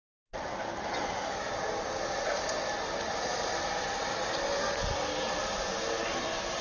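Steady outdoor background noise, an even hiss with a few faint clicks, starting just under half a second in.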